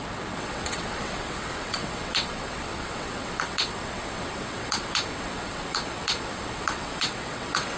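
Light clicks from fly-tying tools being handled, mostly in close pairs about once a second, over near silence; a soft low bump near the end.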